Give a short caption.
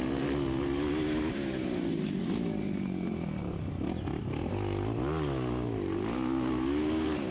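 Dirt bike engine heard from onboard while riding a motocross track, its pitch rising and falling again and again as the rider opens and closes the throttle through the corners. A steady rush of wind and track noise runs underneath.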